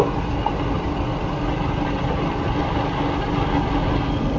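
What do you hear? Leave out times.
A vehicle's engine running at a steady pitch over low road rumble.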